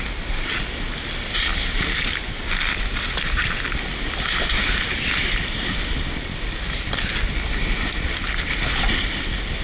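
Snowboard sliding through deep powder snow in tree runs: a steady hiss of the board on the snow with low wind rumble on the camera's microphone. Several brief scrapes come through as the board turns between the trees.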